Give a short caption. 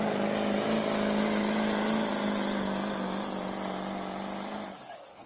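Diesel engine of a Ford Super Duty pickup at full throttle, pulling a weight-transfer sled in a workstock-class truck pull.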